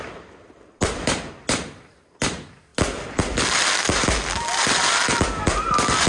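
Fireworks going off. A few separate sharp bangs come first, then from about three seconds in a dense barrage of bangs and crackling, with whistling tones over the second half.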